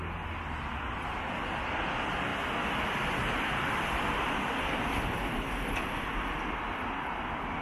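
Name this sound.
vehicle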